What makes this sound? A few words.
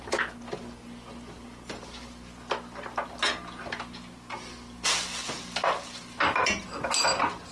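metal parts handling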